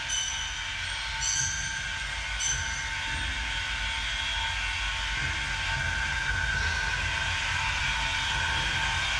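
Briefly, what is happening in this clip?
Underwater ambient noise picked up by a camera in a rock cave.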